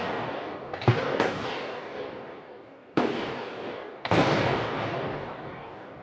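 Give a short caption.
Aerial firework shells bursting, about nine sharp booms at uneven spacing, each trailing off in a long rolling echo.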